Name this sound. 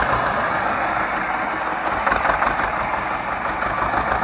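tractor engine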